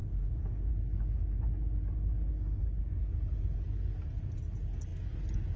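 Car cabin noise while driving on a gravel road: a steady low rumble of engine and tyres.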